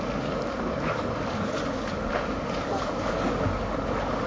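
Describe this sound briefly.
Shallow stream running over rocks: a steady rush of water, with a few light splashes from a person swimming in it.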